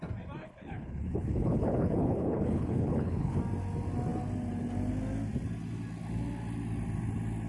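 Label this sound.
backhoe loader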